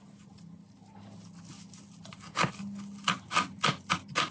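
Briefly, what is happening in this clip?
Kitchen knife chopping leafy greens and herbs on a wooden cutting board.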